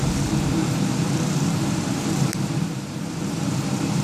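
Steady low hum of background room noise, with one sharp, short click about two and a half seconds in.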